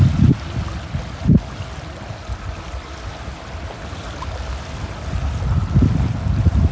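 Wind buffeting the phone's microphone in gusts, a low rumble that eases in the middle and picks up again near the end, with one sharp handling knock about a second in.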